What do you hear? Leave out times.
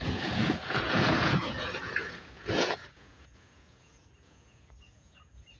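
Handling noise of a handheld phone.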